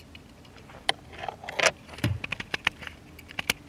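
Plastic clicks and rattles from handling a 4Runner's removed climate control panel, starting about a second in, with one dull thump midway.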